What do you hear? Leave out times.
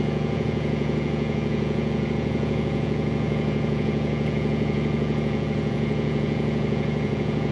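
Truck engine running at a steady, even speed while the truck drives along a gravel road, heard from inside the cab as a constant low drone.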